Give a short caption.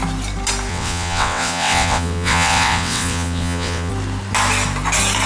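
A spoon stirring jaggery as it dissolves in water in a steel pot on the stove, scraping the pot in repeated strokes.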